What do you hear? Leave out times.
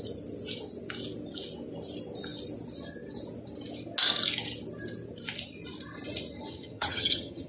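Steel spoon stirring thick semolina and yogurt batter in a glass mixing bowl: a soft scraping with sharp clinks of metal on glass.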